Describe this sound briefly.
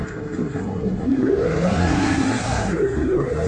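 Brushless motors of a 5-inch FPV quadcopter (iFlight Nazgul Evoque F5) whining, heard through the onboard camera's microphone, the pitch rising and falling with throttle.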